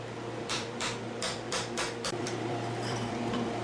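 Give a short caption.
Hammer blows on the metal housing of an old airbrush-compressor electric motor as it is knocked apart.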